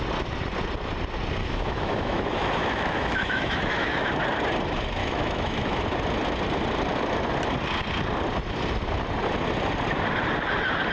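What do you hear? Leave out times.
Go-kart engine running at racing speed, heard from a camera mounted on the kart, with steady rushing wind on the microphone.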